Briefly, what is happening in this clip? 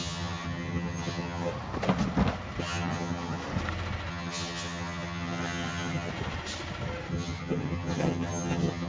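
Front-loading garbage truck with a carry can, its diesel engine running and rising at times as the hydraulics work. Sharp metal clanks and bangs come from the arm and can.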